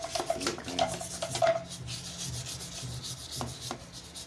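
Hand wiping and rubbing the generator engine's casing clean, a run of quick scrubbing strokes, busiest and loudest in the first two seconds and sparser after.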